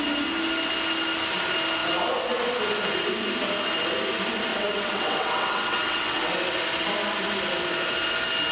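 Large-scale radio-controlled Bell 206-style helicopter hovering low, its drive and two-blade main rotor making a steady, even whine with several constant high tones.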